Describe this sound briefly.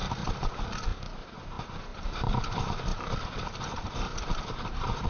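Mountain bike rattling and knocking as it rides down a rough bike-park trail.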